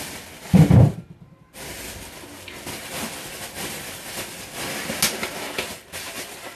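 Thin plastic bags rustling and crinkling as a used ostomy pouch is handled and put into a disposal bag, with a loud thump about half a second in and a sharp click near the end.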